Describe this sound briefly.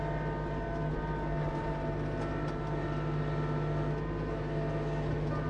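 Kubota LX2610 compact tractor's three-cylinder diesel running steadily while the front loader's hydraulics work a root rake grapple, closing it on a rock and lifting. A higher whine over the engine note shifts pitch a few times as the hydraulics are worked.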